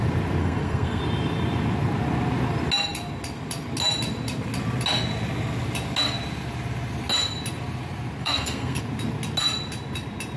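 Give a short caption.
Hammer blows on steel at the bucket pin joint of a CAT backhoe loader during bucket bushing work.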